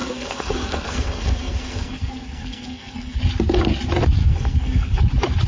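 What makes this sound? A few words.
pouring water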